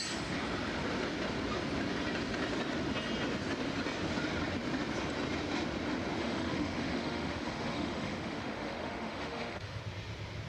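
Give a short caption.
Freight cars of a passing CSX train rolling by close at hand: a steady loud rolling noise of steel wheels on rail.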